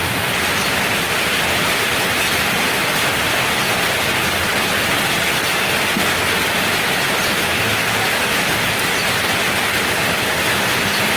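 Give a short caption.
Steady rain falling, heard as an even hiss, with a faint tick or two.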